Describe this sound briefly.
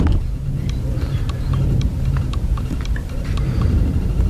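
Small handling noises at a fly-tying vise: faint, scattered light clicks and ticks from tools and materials.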